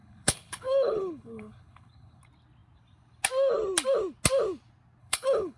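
A claw hammer striking a small battery-powered speaker on asphalt: one sharp hit about half a second in, then four quick hits close together in the second half. Each hit is followed by a short pitched sound that falls in pitch.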